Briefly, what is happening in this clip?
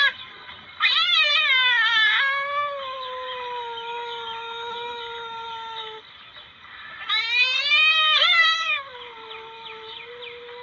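Civet calls.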